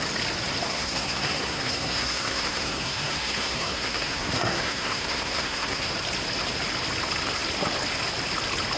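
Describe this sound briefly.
Steady, even rushing of a flowing stream, with a thin high hiss over it.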